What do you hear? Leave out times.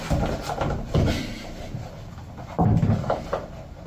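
Handling noises from plumbing work under a radiator.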